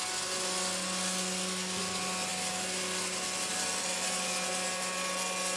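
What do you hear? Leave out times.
Double-torch automatic circumferential welding machine arc-welding the seam of a rotating LPG cylinder: an even crackling hiss from the two arcs over a constant electrical hum.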